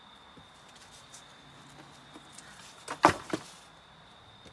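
Three quick sharp knocks about three seconds in, the middle one loudest, from parts being fitted onto an open car tailgate. A thin, steady high tone runs underneath.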